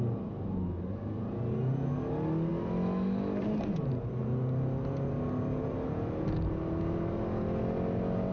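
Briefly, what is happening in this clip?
2014 Ford Ka's 1.2-litre four-cylinder petrol engine accelerating hard, heard inside the cabin.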